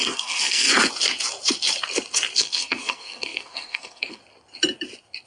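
Close-miked ASMR crunching and crinkling: a dense run of crisp crackles that thins to a few scattered clicks and stops just before the end.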